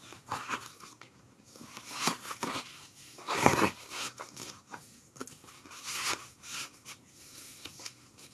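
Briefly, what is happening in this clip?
Paper and card rustling and crinkling as the pages, tags and pocket inserts of a handmade junk journal are handled and flipped.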